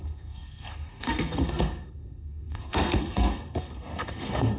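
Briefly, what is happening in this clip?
Plastic multi-disc DVD case being handled: snapped open, and its hinged disc trays flipped through, giving a string of sharp plastic clicks and knocks with light rustling between them.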